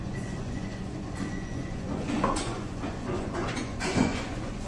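Wooden spatula scraping thick vegetables in white sauce into a ceramic plate over a steady background hum, with a few short knocks and clatters of the spatula and plate from about halfway in.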